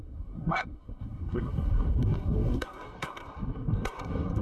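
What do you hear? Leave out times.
Wind buffeting the microphone.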